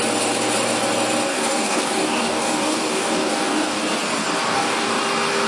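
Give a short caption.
Band saw running and cutting through the thin wooden sides of a box, a steady whine with saw noise. Late on, a few sharp knocks.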